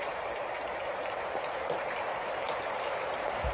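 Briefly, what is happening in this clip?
Steady hiss of rain falling, with scattered faint drip ticks.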